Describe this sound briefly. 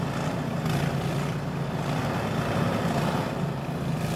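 Snowblower's small gasoline engine running steadily at a constant speed.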